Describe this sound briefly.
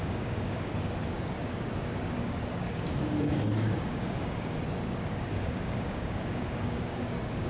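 Steady room noise hiss during a pause in speech, with a faint high-pitched whine that comes and goes.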